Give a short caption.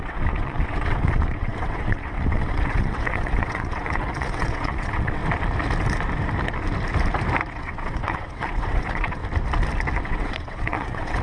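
Mountain bike riding over a rough, rocky trail: steady wind noise on the camera microphone mixed with tyres crunching over loose stones and the bike rattling, with frequent jolts.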